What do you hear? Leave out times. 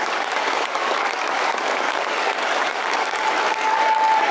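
Stadium crowd of football fans applauding steadily, a dense patter of many hands clapping.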